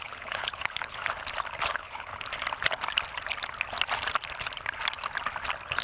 Lihuania, Utena, man-made waterfall(hydrophone recording)
heres artificial waterfall near man made dam...hydrophone at 1 meter depth
8 October 2010, 14:40